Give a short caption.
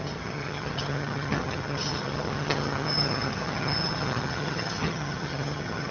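A steady low mechanical rumble like a motor vehicle's engine running.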